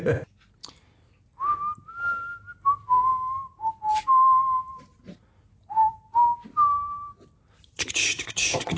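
A person whistling a short tune of about ten clear notes, stepping up and down, for around five seconds. Near the end, loud rapid mouth noises follow.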